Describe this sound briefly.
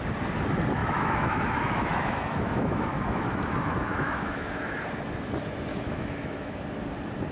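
Diesel locomotive at the head of a loaded coal train, running with a steady low rumble and drone as it approaches.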